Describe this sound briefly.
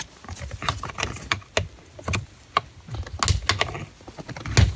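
Scattered sharp clicks, taps and rustling of hands and a tool working at a car's steering wheel to release the airbag module.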